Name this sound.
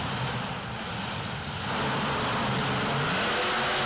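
monster truck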